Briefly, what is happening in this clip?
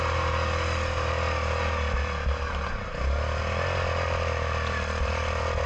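Yamaha Grizzly 660 ATV's single-cylinder four-stroke engine running steadily under load while riding through snow, its pitch wavering with the throttle, with frequent short knocks and rattles from the machine over bumps.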